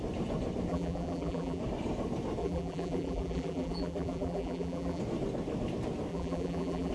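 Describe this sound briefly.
BR Standard Class 9F 2-10-0 steam locomotive on the move, heard from its cab: a steady, loud rumble and rattle of the engine and its wheels on the rails.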